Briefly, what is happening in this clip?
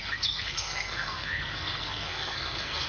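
Several songbirds singing and chirping, with rapid trills and short calls overlapping over a faint steady background hiss.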